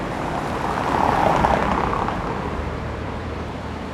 Sound effects > Vehicles
Car tyres on cobbled street
The rippling sound of tyres as cars drive past on a cobbled road. Recorded in Oaxaca, Mexico, on a hand-held Zoom H2 in July 2023.